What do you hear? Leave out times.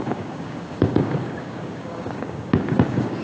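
Aerial firework shells bursting about a kilometre away.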